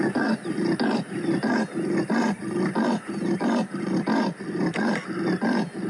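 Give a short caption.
Leopard's sawing call.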